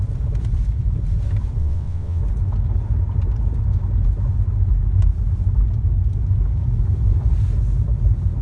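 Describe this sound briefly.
Steady low rumble of a car on the move, road and engine noise, with a faint steady hum and a few light clicks.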